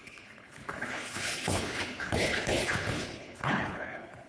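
Scuffling of partners in a krav maga rear-attack drill, with about six heavy thuds of bodies and strikes landing between one and a half and four seconds in.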